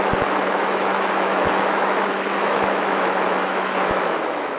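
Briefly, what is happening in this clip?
Wind rushing over the onboard camera of a radio-controlled Cessna 188 model plane in low flight, with the model's motor humming steadily and a few short low thumps.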